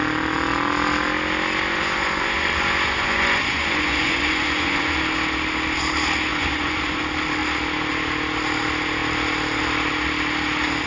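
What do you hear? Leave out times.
Sport motorcycle engine under way.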